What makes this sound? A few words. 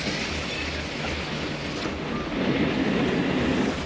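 boat engine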